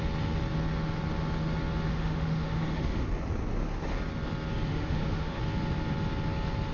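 Old carburettor Hero Splendor Plus's single-cylinder four-stroke engine running steadily at high speed, around 100 km/h, with wind and road noise over it.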